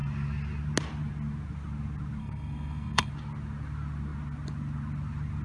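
Two sharp cracks from a baseball ground-ball drill, the second louder: a bat hitting the ball, then about two seconds later the ball smacking into the fielder's glove. Under them runs a steady low hum.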